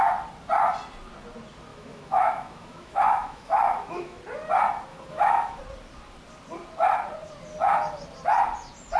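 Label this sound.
dog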